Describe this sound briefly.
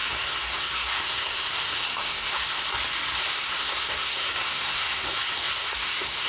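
Broccoli sizzling in a frying pan as it is stir-fried with chopsticks.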